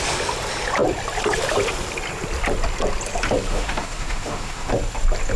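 Small waves lapping against the hull of a small aluminium fishing boat, with wind on the microphone and scattered light knocks and clicks.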